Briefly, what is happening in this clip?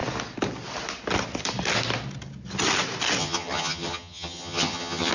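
Brown kraft-paper mailer bag crinkling and rustling as it is handled and opened and clothes are pulled out of it.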